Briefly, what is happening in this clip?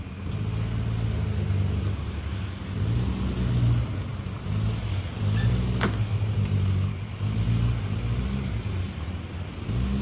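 A motorhome's diesel engine running at low revs as the motorhome is manoeuvred slowly, its note rising and falling a few times.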